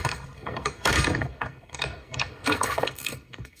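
Hand-cranked die-cutting and embossing machine rolling plates and a 3D embossing folder through, with clacks and clicks of the hard plastic plates: a sharp clack at the start, another about a second in, and lighter clicks around two to three seconds in.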